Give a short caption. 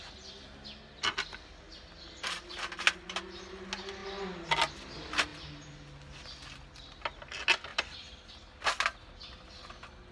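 Bolts and small metal parts clinking in a steel tray and against the engine head as they are handled, in irregular sharp clinks.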